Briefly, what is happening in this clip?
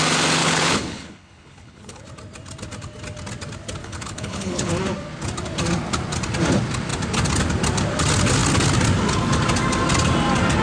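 Modified pulling tractor's engine running at full throttle under load while it drags the brake sled, loud and steady with a slowly shifting pitch.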